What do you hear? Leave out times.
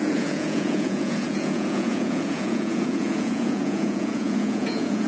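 Pilot boat's engines running with water rushing along the hulls as the boat pulls away from the ship's side, a steady low rumble.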